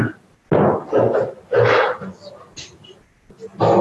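A person's voice: the tail of a laugh, then several short vocal bursts in quick succession and one more near the end.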